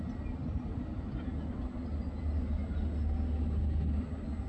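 Wind buffeting a phone's microphone: a low, uneven rumble that grows louder about two and a half seconds in, then eases.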